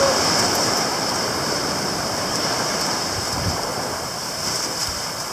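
Steady wash of ocean surf and wind on an open beach, with a constant high hiss over it.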